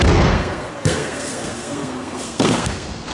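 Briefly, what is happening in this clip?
Bodies hitting tatami mats as an aikido partner is thrown and takes breakfalls: a series of about ten heavy thuds and slaps at irregular intervals.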